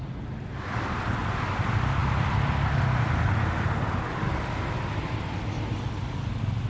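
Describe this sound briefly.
Jet engines of an Airbus A330 MRTT (RAF Voyager), Rolls-Royce Trent 700 turbofans, running as the tanker taxies.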